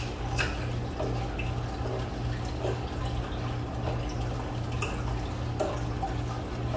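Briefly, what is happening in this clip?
Bacon crackling and popping in a metal baking pan as it is turned, with scattered light ticks of a utensil against the pan, over a steady low hum.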